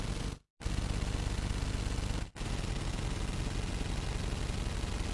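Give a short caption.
Machine gun firing fully automatic in long continuous bursts, broken by several brief pauses.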